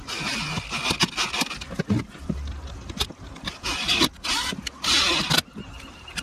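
Power drill/driver running in several short bursts while driving screws, with a thin motor whine.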